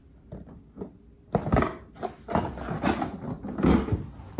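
Product packaging being handled: quiet at first, then from about a second and a half in a run of knocks and rustling as boxes and packs are moved, with the loudest knock near the end.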